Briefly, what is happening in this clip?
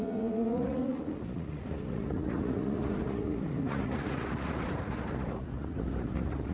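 Sport motorcycle engine pulling under acceleration.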